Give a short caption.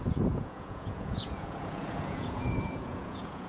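A road vehicle passing.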